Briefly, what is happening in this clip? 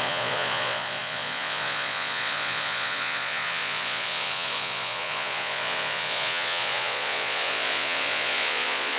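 Open Super Stock pulling tractor's turbocharged diesel engine running flat out under load through a pull.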